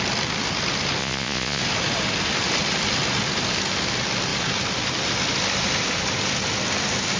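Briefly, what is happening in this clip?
Vintage Allis-Chalmers tractors pulling pull-type combines while harvesting grain: a steady engine drone under the even noise of the threshing machinery.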